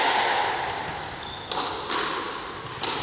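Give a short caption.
Squash ball being struck by rackets and hitting the court walls in a rally.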